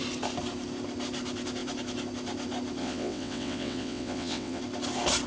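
Pencil eraser rubbing quickly back and forth on sketchbook paper, rubbing out a pencil outline, over a faint steady hum. Two louder rustles come near the end.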